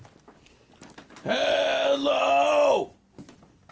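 A person's voice holding one long, steady vowel sound for about a second and a half, starting about halfway in.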